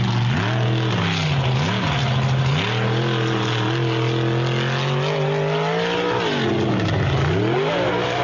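Lifted 4x4 truck's engine revving hard in quick up-and-down blips, then held and climbing in pitch for about three seconds before dropping off, then revving up and down again.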